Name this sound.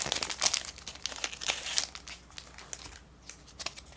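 plastic wrapping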